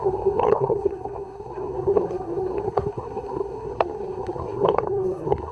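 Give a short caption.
Underwater sound as picked up by a camera below the surface: a steady, muffled drone with scattered sharp clicks and crackles.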